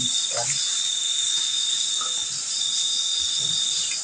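Crickets and other night insects chirping steadily in a dense chorus, with a pulsing high trill. A couple of faint short rustles sound in the first half.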